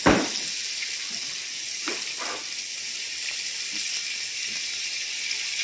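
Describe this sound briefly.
Fish pieces frying in a skillet of hot oil, with a steady high sizzle.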